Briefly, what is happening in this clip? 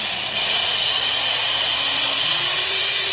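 Electric drill running steadily as it reams out a hole in a wooden board, with a high whine.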